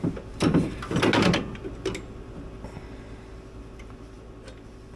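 A few short clicks and scrapes of metal on metal in the first two seconds or so, then faint small ticks: a pocket knife prying apart the pads of a snowmobile's disc brake caliper.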